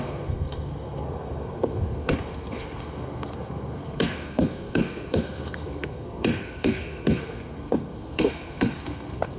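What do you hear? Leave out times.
A wooden stick used as a baton knocking on the spine of a Mora Bushcraft carbon-steel knife, driving the blade down through a thick stick.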